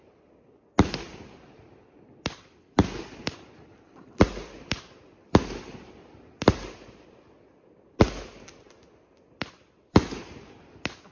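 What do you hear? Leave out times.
A 200g 16-shot consumer firework cake firing shot after shot.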